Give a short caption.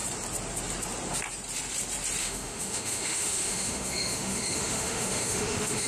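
Coarse salt being sprinkled over raw T-bone steaks on a bamboo cutting board: scattered light ticks of grains landing, over a steady background hiss.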